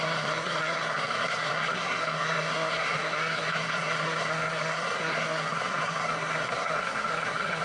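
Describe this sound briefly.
Milling machine's motor and spindle running steadily with a constant hum and whine, turning a small spotting drill to start a hole.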